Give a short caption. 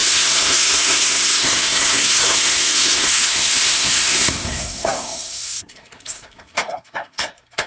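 Plasma cutter cutting steel sheet.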